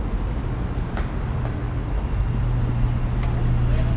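Street traffic: a motor vehicle's engine hum, steady and growing a little louder, over general road noise.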